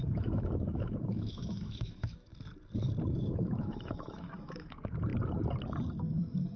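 Fishing lures rattling and clicking inside a container shaken underwater, heard through an action camera's waterproof housing. They come in three surges of low, churning water noise with many sharp clicks through them.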